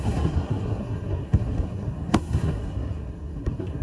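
Aerial fireworks display with shells bursting overhead: a sharp bang right at the start and another a little over two seconds in. Smaller cracks and a continuous low rumble run between them.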